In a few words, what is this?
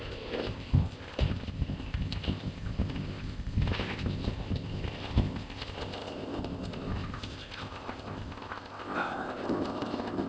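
wind and water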